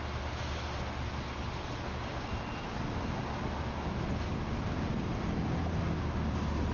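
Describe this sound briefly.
Steady rumble of passing road traffic.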